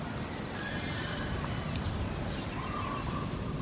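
A few faint, short animal calls, each held at a steady pitch for about half a second, over a steady low rumble of background noise.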